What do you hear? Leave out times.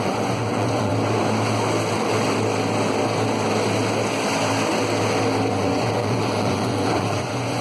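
A small boat's motor running steadily at cruising speed, a constant low hum, with water rushing past the hull and wind on the microphone.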